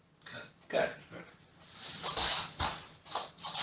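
Two people grappling on foam floor mats: shuffling, a couple of soft thumps and breathy grunts of effort, starting about halfway in.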